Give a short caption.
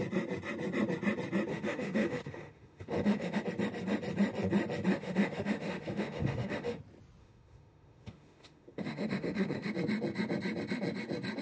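Japanese handsaw cutting through a wooden brace by hand, in fast, even strokes. The strokes come in several long runs broken by short pauses.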